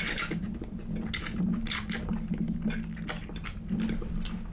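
A person eating pasta noodles close to the microphone: slurping the noodles in near the start, then chewing with a series of wet mouth smacks and clicks.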